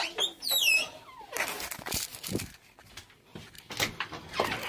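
A door being opened, with a short high squeak that falls in pitch in the first second, then a run of knocks and clunks as the door is pushed through and swings.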